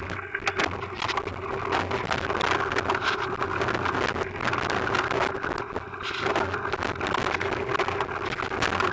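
Bicycle rolling fast down a rocky, wet dirt trail: tyres crunching over loose stones, the bike and camera mount rattling with many sharp knocks, and a rush of wind on the microphone, with a steady buzz underneath.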